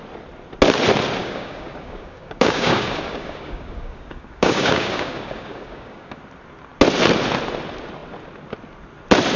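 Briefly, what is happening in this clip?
Brothers Pyrotechnics 'Glittering Heights' 25-shot combination roman candle cake firing.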